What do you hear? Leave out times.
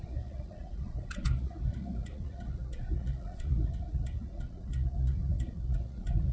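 Steady low road and engine rumble of a car cruising on a freeway, heard inside the cabin.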